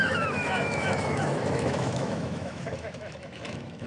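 Hard plastic wheels of a toddler's ride-on push car rumbling over asphalt, fading near the end. A child's high voice calls out in the first second or so.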